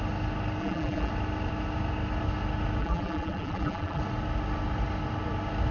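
Steady hum and low rumble of a river boat's engine machinery running, with several even tones held throughout.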